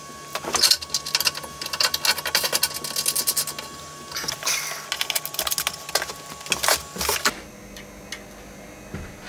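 Rapid small metallic clicks and jingles from cable connectors being handled, threaded and plugged together. The clicking runs thick for about seven seconds, then stops, leaving a few soft clicks.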